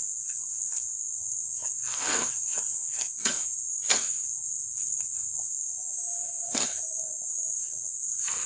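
Steady high-pitched drone of insects, with rustling and a few sharp snaps as brush and branches are pulled and cleared by hand.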